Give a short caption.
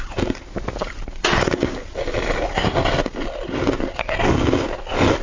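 Close-miked biting and crunching of frozen foam ice, a dense run of irregular crackles as pieces are bitten off and chewed.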